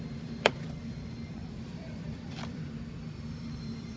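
Steady low mechanical hum of a store's building machinery, with one sharp click about two-thirds of a second in and a fainter click about two and a half seconds in.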